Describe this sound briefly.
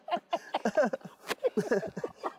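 Several men laughing heartily together, a string of short repeated bursts of laughter.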